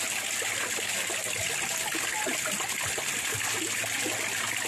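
Stream water trickling steadily.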